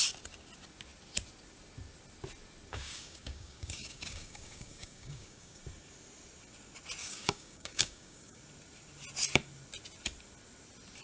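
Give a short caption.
Magic: The Gathering trading cards handled in the hands: soft swishes as cards slide past one another, each moved from the front of the stack to the back, with a few sharp light clicks as card edges tap together. Quiet and close up.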